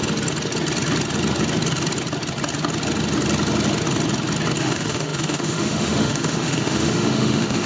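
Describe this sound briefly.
Propeller aircraft engine mounted on the back of a VW Beetle, running steadily with its propeller turning.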